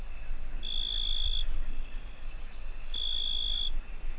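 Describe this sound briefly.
Night chorus of crickets trilling steadily.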